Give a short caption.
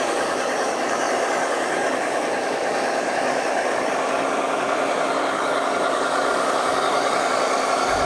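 RC scale 6x6 truck on a King Kong RC CA30 chassis, built as a Kraz 255, running steadily as it crawls through loose sand.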